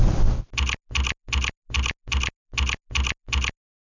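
Keyboard keystrokes, about eight in an even rhythm of roughly two and a half a second, each a quick double click; they stop near the end.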